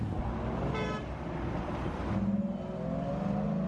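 Cars pulling away and accelerating, one engine rising steadily in pitch in the second half. A short car-horn toot sounds about a second in, and another comes near the end.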